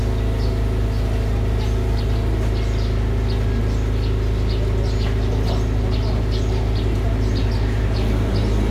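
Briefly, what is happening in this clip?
A steady low hum, with faint, irregular short ticks over it from a Belgian Malinois puppy licking and chewing raw chicken feet on a plastic slatted floor.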